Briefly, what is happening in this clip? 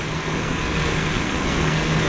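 Airflow rushing over a wing-mounted camera's microphone, with the steady whine of the Parkzone Radian glider's electric motor and propeller.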